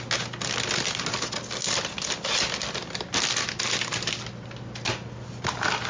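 Clear plastic packaging bag crinkling and crackling irregularly as it is handled and pulled out of the box.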